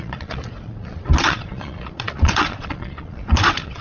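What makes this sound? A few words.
kick starter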